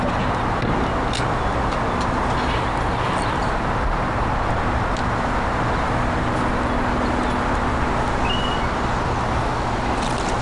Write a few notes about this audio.
Recorded above water on Tender 1 with SAIC Eco Design Chicago River Works class taught by Linda Keane and Eric Leonardson